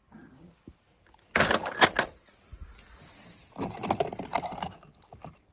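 Small hard toy cars clicking and clattering against rocks, in two bursts of quick knocks: a short one about one and a half seconds in and a longer one a couple of seconds later.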